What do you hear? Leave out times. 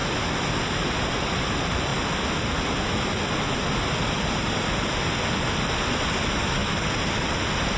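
Steady rushing of a waterfall and rapids in heavy flow, water pouring over boulders.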